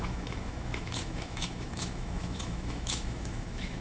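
Close-miked chewing of grilled chicken: soft, irregular wet mouth clicks and smacks, about one every half second, over a faint steady hum.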